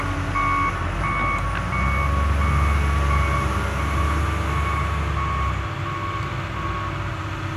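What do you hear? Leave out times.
Diesel engine of a hydraulic excavator running under load as it digs and dumps soil, its note shifting as the machine works.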